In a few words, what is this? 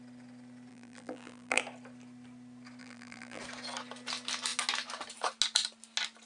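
sander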